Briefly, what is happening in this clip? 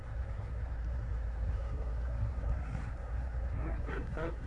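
Heavy, steady wind and road rumble on a helmet-mounted microphone as a Harley-Davidson touring motorcycle rides down a gravel road. The rider's voice comes through briefly a few times, without clear words.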